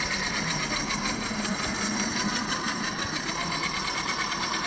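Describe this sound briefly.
Whine of a 1/10-scale RC rock crawler's 550 brushed electric motor and geared drivetrain, its pitch rising and falling as the throttle changes.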